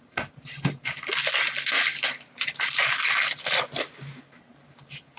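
Plastic trading-card pack wrapper being crinkled and torn open by hand. After a couple of light clicks there are two stretches of crinkling, each about a second long.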